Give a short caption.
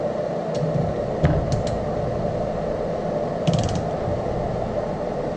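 Click-type torque wrench ratcheting and clicking as the phaser-limiter bolts on a cam phaser are tightened to a 14 ft-lb torque spec. Scattered sharp clicks sound over a steady background hum.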